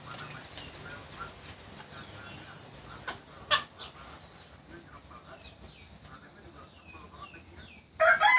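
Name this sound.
rooster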